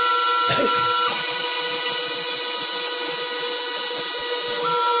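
Rotary-tool spindle of a homemade CNC router running at high speed, its two-flute end mill cutting a groove in tape-covered MDF. It makes a steady whine of several tones, one of which shifts slightly about a second in and again near the end. There is a short low knock just under a second in.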